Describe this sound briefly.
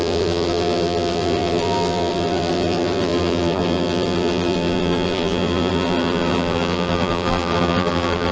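Running sound inside a Keihan 3000 series electric train as it comes into a station: steady wheel and motor rumble with the whine of the traction motors.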